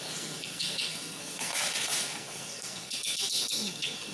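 Dry leaf litter crackling and rustling in three short bursts of quick, sharp crackles, over a steady outdoor background.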